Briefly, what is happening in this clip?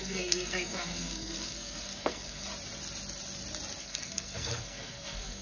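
Squid rings and onion masala sizzling in a non-stick frying pan while being stirred and scraped with a wooden spatula, with a few light clicks of the spatula against the pan. The pan juices are cooking off to make the squid fry dry.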